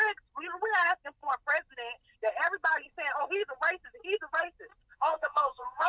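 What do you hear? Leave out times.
A person talking steadily over a telephone line, the voice thin and narrow-band.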